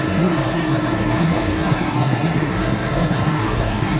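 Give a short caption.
Okuma Multus mill-turn machine milling the helical flights of a metal screw with an end mill while the C axis turns the part: steady cutting and spindle noise with a constant low hum.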